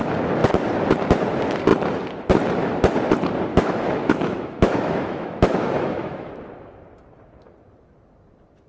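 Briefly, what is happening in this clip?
Consumer firework cake firing.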